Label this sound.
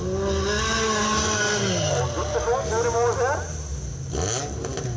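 race car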